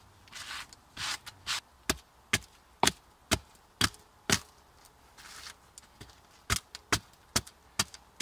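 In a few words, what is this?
axe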